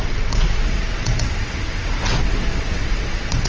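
About six sharp computer clicks at irregular intervals, two of them in quick pairs, as the computer is worked to open a terminal, over a faint steady low hum.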